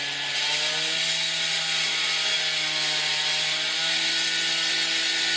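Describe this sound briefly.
Power saw running and cutting continuously, a steady motor tone over a loud high hiss.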